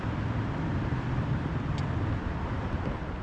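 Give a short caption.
City street ambience heard while walking along the footpath: steady traffic noise from passing cars.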